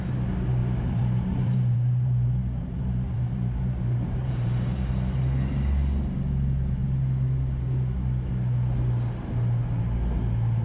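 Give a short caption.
CrossCountry Voyager diesel multiple unit moving slowly past along the platform, its underfloor diesel engines running with a steady low hum.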